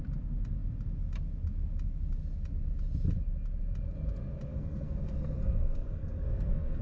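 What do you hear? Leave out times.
Van engine and road noise heard from inside the cabin while driving at town speed.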